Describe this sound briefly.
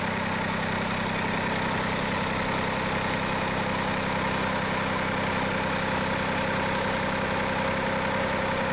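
Leyland 245 tractor's three-cylinder diesel engine idling steadily, heard up close at the engine, running after an engine repair.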